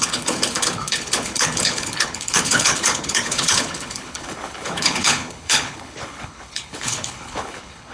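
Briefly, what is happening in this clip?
Footsteps crunching on gravel.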